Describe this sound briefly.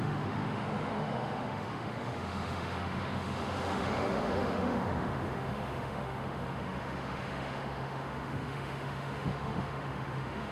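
Steady engine rumble over a wash of outdoor noise.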